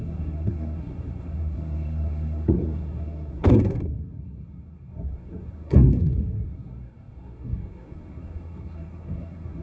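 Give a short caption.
A steady low engine hum from inside a parked vehicle, broken by scattered knocks and thumps.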